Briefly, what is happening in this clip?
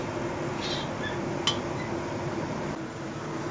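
Steady mechanical hum.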